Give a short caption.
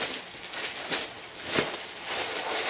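Clear plastic shrink wrap being peeled off a glass aquarium and bunched up by hand: continuous crinkling and crackling, with irregular louder crackles throughout.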